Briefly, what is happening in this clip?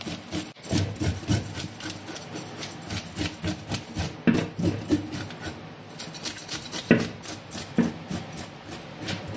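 Scales being scraped off a sea bream in a stainless steel sink.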